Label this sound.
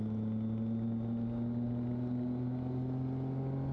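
motorcycle engine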